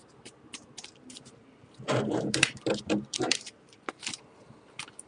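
Football trading cards being shuffled and handled by hand: scattered light clicks and ticks of card edges and sleeves. A quiet, muffled muttering voice comes in for about a second and a half midway.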